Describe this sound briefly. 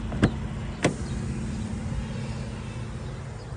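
Supercharged 3.0-litre V6 of a 2016 Range Rover Sport idling steadily, its hum swelling and fading slightly. A few sharp knocks are heard.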